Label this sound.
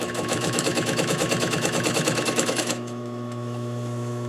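sewing machine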